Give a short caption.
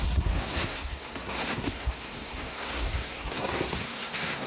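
Walking through low shrubs and small spruce: steady rustling of branches and footsteps through brush, with a few low rumbles on the microphone.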